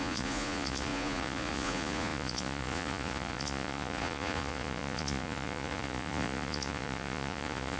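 Computer mouse button clicking, about seven times, each a quick press-and-release double click, over a steady low hum.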